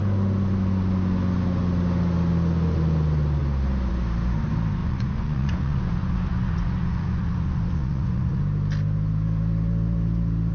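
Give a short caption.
Mitsubishi Lancer Evolution VIII's turbocharged four-cylinder engine heard from inside the cabin while driving at low revs, its pitch falling and rising as the throttle changes.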